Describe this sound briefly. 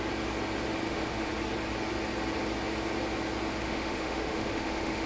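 Steady machine hum with an even hiss and one constant low tone, unchanging throughout.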